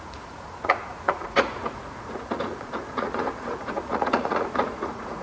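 Small clicks and light rattles of metal spacers being handled and threaded by hand into a Vespa LX scooter's horn cover: a few sharp clicks a second or two in, then a run of quick small clicks.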